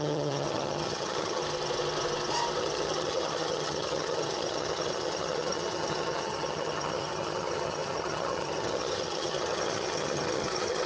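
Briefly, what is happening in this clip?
Milling machine running with a 3/16-inch end mill plunging into a sheet-steel drawer to cut through a spot weld.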